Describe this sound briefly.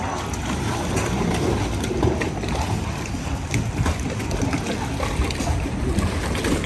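Harbour ambience: a steady, uneven wash of wind on the microphone and lapping water, with a few faint knocks.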